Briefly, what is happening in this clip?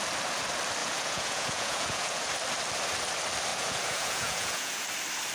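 Whitewater of a fast, shallow river rushing over rocks, a steady rush of water.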